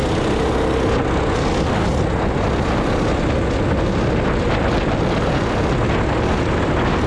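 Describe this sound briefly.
Motorbike running at road speed, with a steady drone and heavy wind rush on the rider-mounted microphone.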